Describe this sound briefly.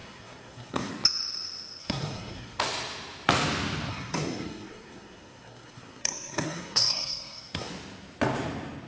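A basketball bouncing and slapping on a hardwood gym floor, about a dozen sharp, irregular hits, each echoing in the large hall, with a few short high squeaks mixed in.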